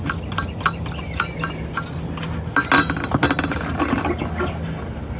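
Wing nut being unscrewed by hand from the steel air-cleaner lid on an engine, giving a run of light metal clinks a few tenths of a second apart. Louder clinks come about three seconds in, as the lid is handled.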